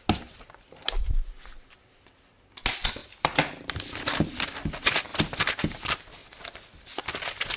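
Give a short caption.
A stapler stapling paper over and over: quick sharp clicks and crunches with paper rustling between presses, and several dull thumps.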